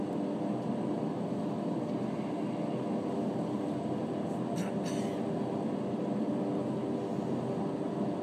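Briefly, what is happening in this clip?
Aircraft engine droning steadily, heard from inside the cabin.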